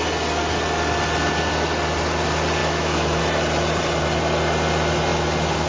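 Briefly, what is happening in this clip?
Compact street sweeper's engine running steadily while its rotary weed brush scrubs along the edge of block paving, a dense hiss over the engine hum. The sound changes abruptly at a few cuts.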